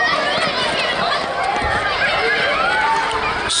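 Schoolchildren's voices in a playground: many overlapping high-pitched calls and chatter at play. A man starts speaking at the very end.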